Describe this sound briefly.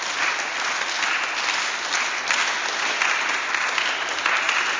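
A group of people clapping their hands continuously.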